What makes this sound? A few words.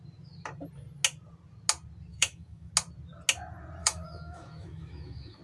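radio knob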